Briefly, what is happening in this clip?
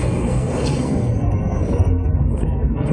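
Scania K 310 articulated city bus's diesel engine running with a steady low rumble as the bus moves off from the stop.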